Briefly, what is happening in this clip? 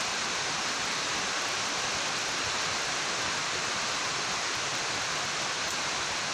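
Steady, even hiss of background noise.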